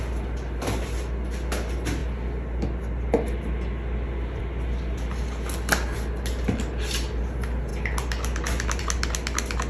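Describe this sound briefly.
Scattered light clicks and taps of plastic paint cups, bottles and a stir stick being handled.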